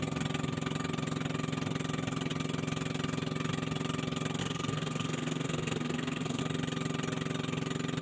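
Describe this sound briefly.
Small motorboat's engine running steadily under way, with water rushing and splashing along the hull.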